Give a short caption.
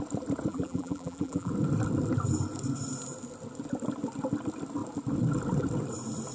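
Scuba diver breathing through a regulator underwater.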